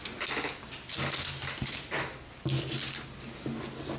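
Kitchen twine being pulled and arranged over parchment paper and a wooden tabletop: several short, irregular scratchy rustles of string and paper.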